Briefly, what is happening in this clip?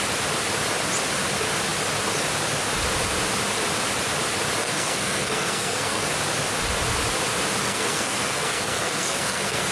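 Steady, even rush of flowing creek water, with a few faint high chirps.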